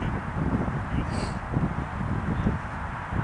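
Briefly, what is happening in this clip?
Low, uneven outdoor rumble with no clear pitch or rhythm.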